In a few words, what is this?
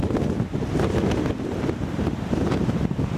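wind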